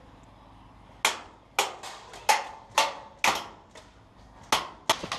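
Airsoft gunfire: a string of sharp cracks starting about a second in, spaced roughly half a second apart, then quickening into a rapid run near the end.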